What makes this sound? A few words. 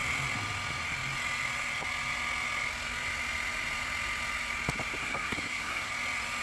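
hot air gun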